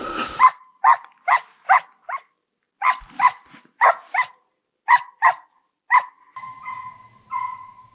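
Drever hound baying on a hare's track, giving tongue while it drives the hare: a run of short barks, two or three a second, turning about two-thirds in into longer, drawn-out bays.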